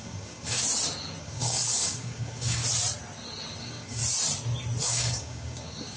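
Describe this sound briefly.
Damp rice flour being rubbed and tossed by hand in an aluminium kadai to make it crumbly for puttu.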